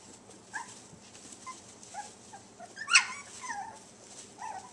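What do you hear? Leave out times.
Young border collie puppies whimpering in short high-pitched cries, some sliding down in pitch. The cries come in scattered bursts.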